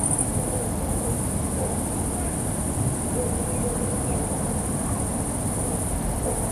Sound effects > Animals
1st of July 2025 evening sounds, crickets distant dogs recorded by SONY ICD-UX512 stereo dictaphone.